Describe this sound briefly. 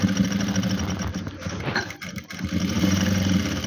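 Electric sewing machine running at speed as a seam is stitched.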